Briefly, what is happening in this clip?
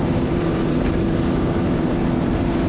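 Motorboat engine running steadily under way, with wind buffeting the microphone and water noise from the hull.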